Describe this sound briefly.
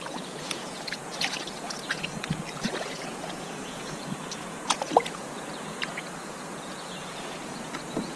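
Knocks and clatter in a canoe as a smallmouth bass is landed by hand.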